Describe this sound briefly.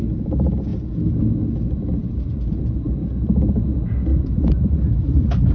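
A 521 series electric train running, heard from inside its rear cab: a steady rumble of wheels on the rails.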